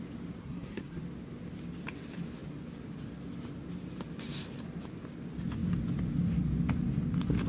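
Pokémon trading cards handled and slid across one another, giving faint scattered clicks and a short swish as the cards are sorted through. A low steady hum rises about five and a half seconds in.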